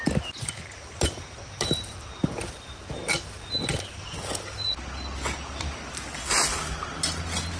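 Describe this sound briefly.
Scattered clinks and knocks of kitchenware as food is prepared.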